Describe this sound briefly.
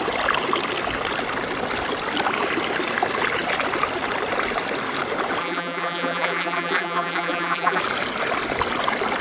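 Shallow creek water running and trickling steadily over a beaver dam.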